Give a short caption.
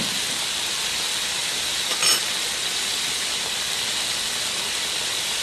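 Pork, mushrooms and vegetables sizzling on a Korean barbecue grill plate.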